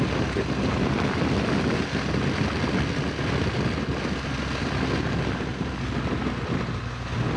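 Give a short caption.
Wind rushing over the microphone of a BMW R1200GS motorcycle under way, with the bike's flat-twin boxer engine running steadily underneath.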